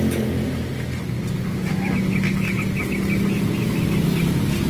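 A motor engine idling steadily. Partway through there is a quick run of faint high-pitched ticks, about six a second.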